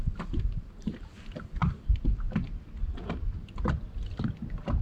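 Scattered, irregular light clicks and knocks of fishing gear being handled aboard a small boat, over a low rumble of wind on the microphone.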